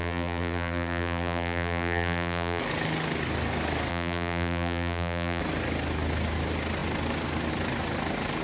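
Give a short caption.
OH-58D Kiowa Warrior scout helicopter running on the ground with its rotor turning: a loud, steady low throb under a rushing turbine hiss.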